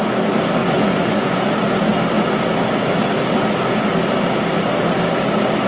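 Steady hum and hiss inside a subway car, typical of its ventilation fans running, with no rail clatter.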